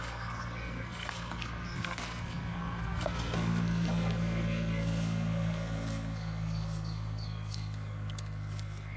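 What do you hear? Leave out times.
Hooked carp splashing at the surface close to the bank as it is played and drawn into the landing net, with many sharp splashes.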